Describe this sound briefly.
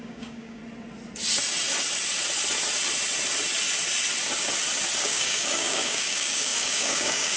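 Lotos LTP8000 plasma cutter cutting quarter-inch steel at 80 amps.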